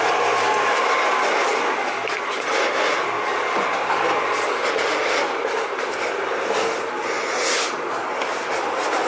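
Hands kneading dough on a floured work surface: faint, steady rubbing and pressing.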